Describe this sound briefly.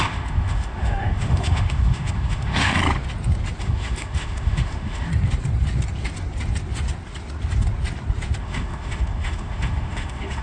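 Ex-racehorse trotting under a rider on a sand arena: a steady run of muffled hoofbeats, broken by five short breathy snorts, the last two the loudest.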